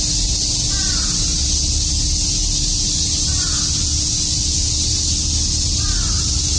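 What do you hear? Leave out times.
A chorus of cicadas sizzling steadily in the summer trees, slowly growing a little louder.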